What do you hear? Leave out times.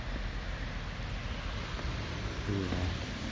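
Steady rushing noise of wind buffeting a phone's microphone in falling snow, with car traffic on a snow-covered road.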